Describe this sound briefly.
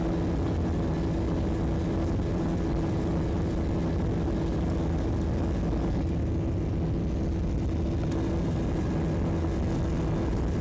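Boeing 737-800's CFM56 jet engines running at high power, heard from inside the cabin on the takeoff roll: a loud, steady rush of engine and runway noise with a steady hum underneath.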